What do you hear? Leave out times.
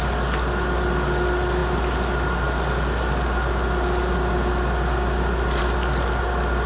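Large car ferry's engines and machinery running steadily while berthing: an even low rumble with a faint constant whine.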